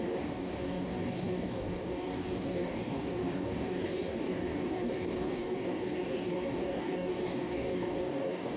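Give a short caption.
Loaded freight wagons of a steel-products train rolling past, a steady loud rumble and rattle of wheels on rail.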